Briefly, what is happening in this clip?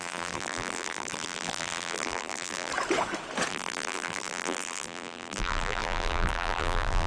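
River water sloshing and splashing as someone wades through it. There are many small splashes.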